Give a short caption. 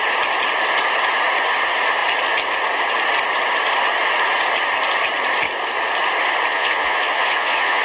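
Heavy rain pelting a roof in a steady, dense patter.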